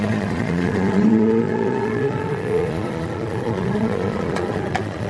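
A passing motor vehicle's engine accelerating, its pitch rising in several successive pulls, over steady street-traffic noise. A few sharp clicks near the end.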